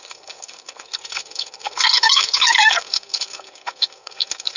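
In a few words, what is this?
dog chewing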